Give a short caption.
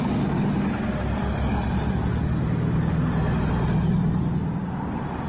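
Road traffic: a steady rumble of car and truck engines and tyres that swells and eases as vehicles pass.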